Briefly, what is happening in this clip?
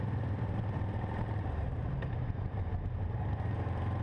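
Harley-Davidson Sportster XL883's air-cooled V-twin engine running while the motorcycle is ridden, a steady low rumble.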